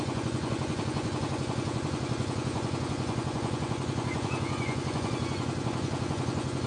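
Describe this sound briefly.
An engine idling steadily.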